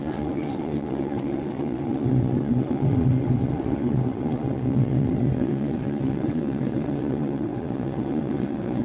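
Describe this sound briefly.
Steady jet engine drone and airflow rush heard inside an airliner's cabin during the climb after takeoff.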